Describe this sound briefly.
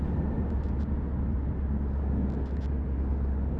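Motorcycle cruising on the road.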